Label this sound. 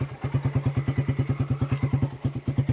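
motorcycle exhaust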